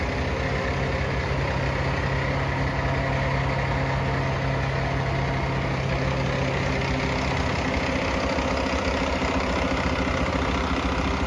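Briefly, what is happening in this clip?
Mack MP-8 diesel engine of a 2022 Mack Granite dump truck idling steadily.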